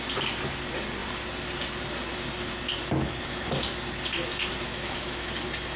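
Kitchen tap running into the sink while hands are washed under it. A few short knocks sound at the sink, the loudest about halfway through.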